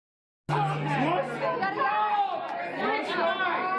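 Crowd chatter in a bar: many voices talking over each other, starting abruptly a little under a second in.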